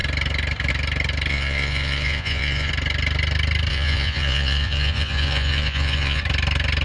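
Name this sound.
tractor engine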